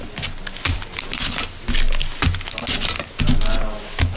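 Foil hockey card pack wrappers crinkling and tearing open by hand, in irregular crackles.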